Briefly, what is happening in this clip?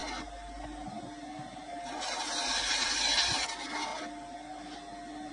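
Small metal lathe cutting a tiny metal part. The spindle runs with a steady hum, and the tool hisses and scrapes in three bursts of cutting.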